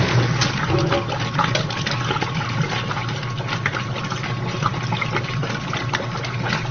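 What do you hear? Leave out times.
Washing machine running: water sloshing and trickling in the drum over a steady low hum.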